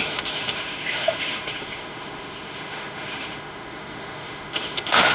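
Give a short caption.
Warm milk poured from a saucepan into a stainless steel bowl.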